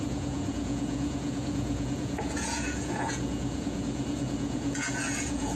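A utensil scraping and clinking against a saucepan as hot sauce is spooned out of it, in two short bursts about two and a half and four and a half seconds in, over a steady low hum.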